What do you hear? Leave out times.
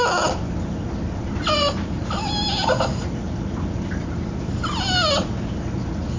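Boston Terrier whining in a series of high, gliding whimpers.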